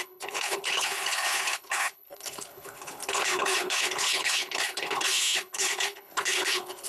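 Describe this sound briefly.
Irregular scraping and metallic clinking as nest material, hay and rust scale are scraped and pulled out of a rusted-out steel rocker and B-pillar cavity, with a steady low hum underneath.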